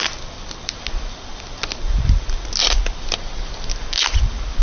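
Tape being pulled off a roll and torn into strips: three short rips, one right at the start, one about three seconds in and one about four seconds in, with light handling rustle between.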